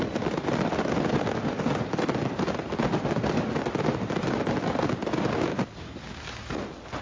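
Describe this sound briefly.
Fireworks stock set off by a fire, bursting in a dense, continuous barrage of cracks and bangs.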